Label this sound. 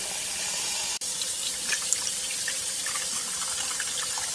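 water tap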